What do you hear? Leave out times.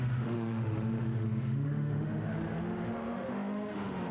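Historic racing car engines revving hard, the pitch climbing through each gear and dropping sharply at the shifts and lifts, over and over.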